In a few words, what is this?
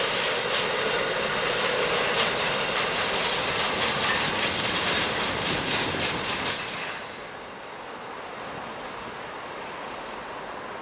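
freight train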